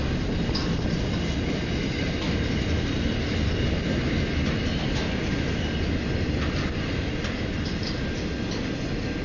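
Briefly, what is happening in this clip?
Freight wagons of a long intermodal and steel train rolling past at speed: a steady rumble of steel wheels on rail.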